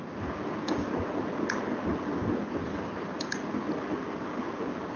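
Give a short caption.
Computer mouse clicking.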